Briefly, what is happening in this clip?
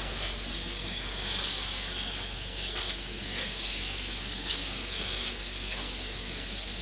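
Fire hose spraying a water jet onto burning rubbish bins: a steady hiss of spray and steam, with a few short knocks and a steady low hum beneath.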